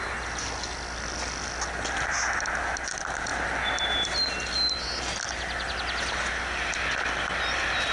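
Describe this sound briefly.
Outdoor ambience.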